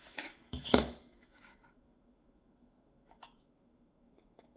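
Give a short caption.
Hands opening a toy blind box.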